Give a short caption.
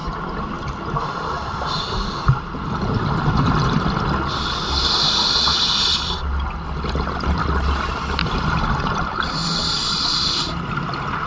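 Scuba regulator breathing underwater.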